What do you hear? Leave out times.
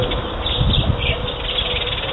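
Small songbirds chirping in quick, overlapping series, over a low rumble and a faint steady hum.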